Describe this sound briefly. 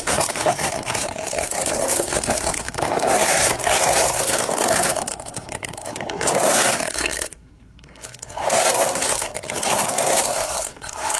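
Glass marbles rolling and clattering against each other, a dense run of small clicks that gives way to several louder swells of rattling, rushing noise.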